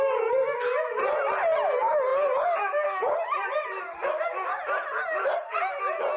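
Dogs howling and yowling together, several overlapping voices wavering up and down in pitch without a break.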